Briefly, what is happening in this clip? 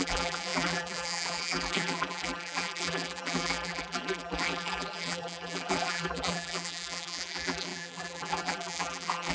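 Pack of small electric radio-controlled banger cars racing: motors whining and ABS plastic bodies clattering and knocking as they barge into each other and the track barriers, with frequent sharp knocks throughout.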